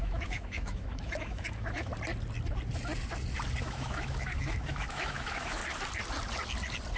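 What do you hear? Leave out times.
A flock of ducks quacking in many short, rapid calls while squabbling and pecking at each other over food thrown to them, over a steady low rumble.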